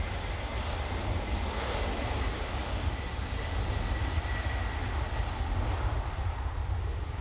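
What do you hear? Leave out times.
Twin turbofan engines of a DHL Airbus A300 freighter spooling up to takeoff power.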